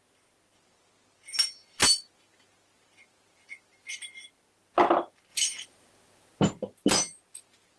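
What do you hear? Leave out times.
Small metal gearbox parts clinking and knocking as they are handled and set down on a table.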